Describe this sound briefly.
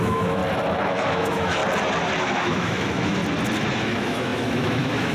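A formation of J-10 fighter jets flying past, their jet engines making a loud, steady noise.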